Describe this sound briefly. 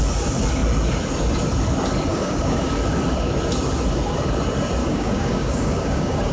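R32 subway train running at speed through a tunnel, heard from inside the car: a loud, steady rumble of wheels on the rails, with a steady thin whine over it.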